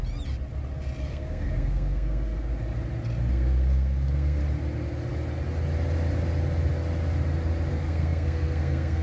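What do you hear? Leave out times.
Engine of a heavily loaded truck heard from inside the cab.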